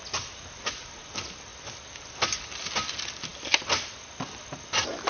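Insects in a steady, high-pitched chorus, with irregular sharp knocks about once a second, the loudest about two and a half and nearly four seconds in.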